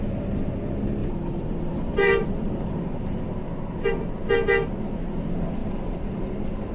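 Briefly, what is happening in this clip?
Steady engine and road noise heard from inside a moving bus's cab, broken by short two-note horn toots.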